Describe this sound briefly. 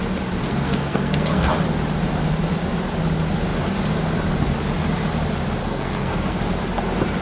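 Jeep engine running steadily at low speed, with scattered clicks and knocks from the vehicle over the drive.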